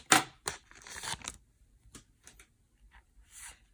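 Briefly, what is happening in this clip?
Foil trading-card booster packs being torn open and crinkled, with the cards handled, in bursts of crackly tearing separated by short pauses.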